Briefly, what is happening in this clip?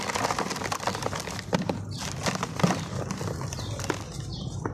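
Dry sand-cement blocks crushed and crumbled by hand, a continuous gritty crunching and crackling full of small sharp cracks, with loose sand pouring and pattering into a plastic tub.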